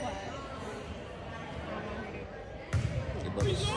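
A basketball bouncing on a hardwood gym floor, with two loud thuds near the end, over steady chatter from people in the gym.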